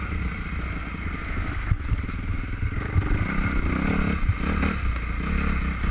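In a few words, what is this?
engine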